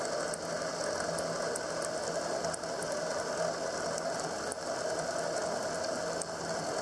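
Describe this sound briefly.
Milling machine running under power table feed, its half-inch four-flute high-speed steel end mill cutting a slot in mild steel at about 12 5/8 inches per minute. A steady mechanical running sound with faint ticks throughout.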